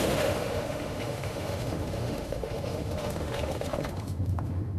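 Water pouring into a stainless steel pot and splashing; the pour gets much quieter about half a second in and trails off near the end, with a few small drips.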